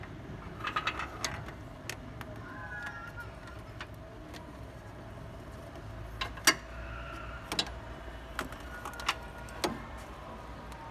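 Hands rummaging around the alternator in a car's engine bay: scattered clicks and knocks of parts being touched and moved, the sharpest about six and a half seconds in.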